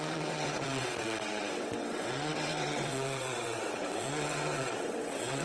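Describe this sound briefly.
Two-stroke chainsaw running while cutting through the trunk of a large fallen tree.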